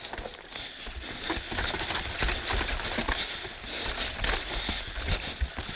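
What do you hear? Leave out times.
Downhill mountain bike, a Specialized Demo 8, riding fast down a rough rocky trail: tyres rolling over rock and dirt with frequent sharp clattering knocks from the bike, and wind rumbling on the microphone.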